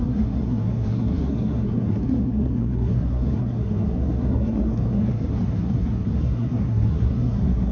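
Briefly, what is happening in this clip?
Boeing 747-400 freighter's four jet engines at climb power just after takeoff: a steady low rumble as the aircraft climbs away.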